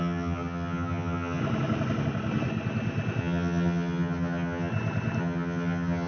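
Outboard motor running at low speed on the boat carrying the recording, a steady pulsing engine note.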